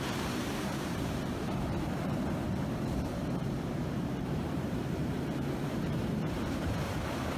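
Rough ocean surf: waves breaking and washing up a sandy shore in a steady rush.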